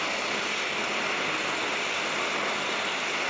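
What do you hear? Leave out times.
Airbus A320-232 airliner's twin IAE V2500 turbofan engines at takeoff thrust as it climbs away, a steady, continuous jet rush with most of its energy in the upper-middle range.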